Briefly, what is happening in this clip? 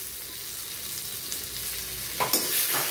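Grated raw mango sizzling in hot oil in a metal kadai, stirred with a metal ladle that scrapes against the pan a few times.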